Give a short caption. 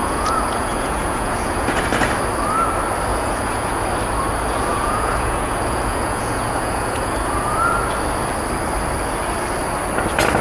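Outdoor bird ambience.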